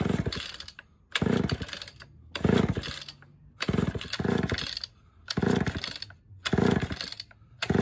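Homelite XL-12 chainsaw being pull-started over and over, about once a second: the recoil starter rope whirs out and the engine turns over, but it never catches. The cleaned carburetor diaphragm is not pumping fuel.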